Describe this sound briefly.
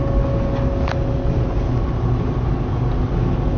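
Steady low rumble and electrical hum of the building's background noise.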